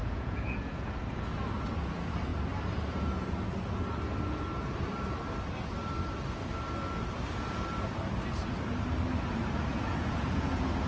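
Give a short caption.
Street traffic noise: a steady low rumble of passing vehicles.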